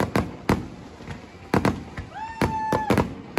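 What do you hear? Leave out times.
Fireworks display: aerial shells bursting in quick volleys of bangs and crackles.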